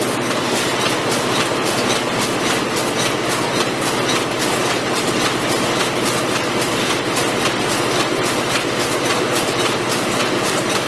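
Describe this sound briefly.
Fully mechanical butter portion-pack filling, forming and wrapping machine running, with a rapid, even clatter of its cams and linkages.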